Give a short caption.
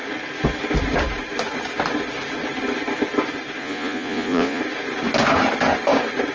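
Kitchen clatter: a few sharp knocks and clinks.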